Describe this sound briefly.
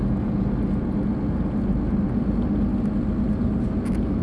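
Diesel engine of a Solaris Urbino 18 III articulated city bus idling steadily at a standstill.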